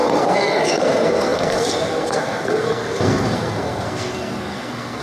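Soft tennis rally in a large echoing hall: sharp pops of rackets hitting the soft rubber ball right at the start and about half a second in, with short shoe squeaks on the court, then the echo dies away.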